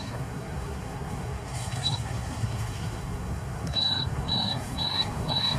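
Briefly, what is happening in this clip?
Camera self-timer counting down.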